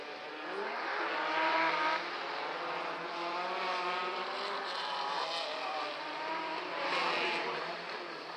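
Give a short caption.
Several rallycross cars racing on a loose dirt track, their engines revving up and falling back again and again through gear changes and corners, over a hiss of tyres on gravel. The sound swells and fades as the cars come near and pull away.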